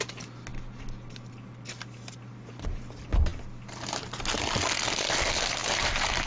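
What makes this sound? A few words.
plastic wrapper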